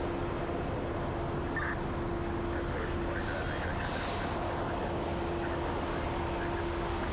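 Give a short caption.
Fire apparatus diesel engine running steadily, a constant rumbling drone with a steady hum, as it powers the truck at a working fire scene.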